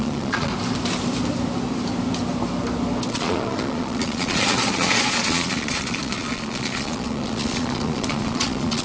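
Close-up eating sounds: a person chewing and handling food, with scattered small clicks and a louder rustle about halfway through, over a steady low hum.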